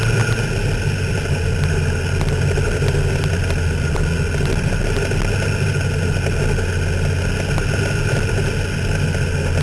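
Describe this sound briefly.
Midget race car engine heard from the cockpit.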